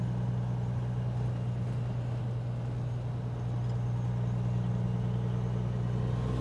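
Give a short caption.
Peterbilt 389's Caterpillar 6NZ (C15) inline-six diesel heard from inside the cab, running steadily under way.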